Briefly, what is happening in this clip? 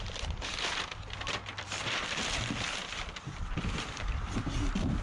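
Brown packing paper rustling and crinkling in short, irregular bursts as it is pulled off and pushed around sections of metal stove pipe.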